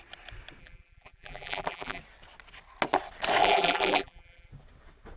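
Camera rubbing and bumping against clothing as it is handled: scattered rustles and ticks, two sharp clicks just after two and a half seconds in, then a louder burst of fabric rustling that stops about a second later.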